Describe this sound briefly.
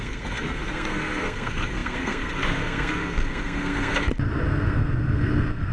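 Turbocharged flat-four engine of a 2004 Subaru WRX rally car, driven hard, its pitch rising and falling as it accelerates and shifts.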